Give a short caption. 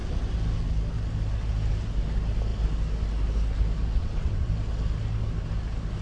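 Wind rumbling on the microphone over open sea.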